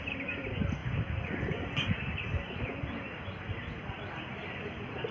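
Myna giving soft, low warbling calls that waver up and down in pitch, with a few short higher chirps, over steady wind noise on the microphone. One sharp click a little after one and a half seconds in.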